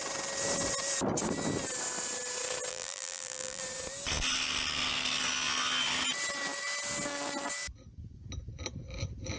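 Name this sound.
angle grinder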